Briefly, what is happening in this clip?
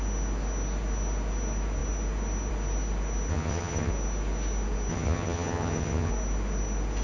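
Steady room tone in a quiet lecture room: a low hum with a thin, steady high-pitched whine over it, and a few faint, isolated clicks spread through.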